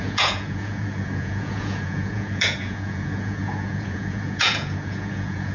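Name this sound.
water tap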